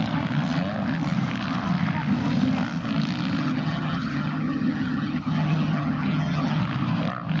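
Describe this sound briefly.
Motocross dirt bike engines running and revving hard as riders race around the track, the pitch rising and falling with the throttle.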